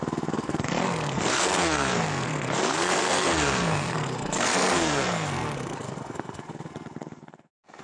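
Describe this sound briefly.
Honda CRF450 dirt bike's single-cylinder four-stroke engine idling steadily at the exhaust.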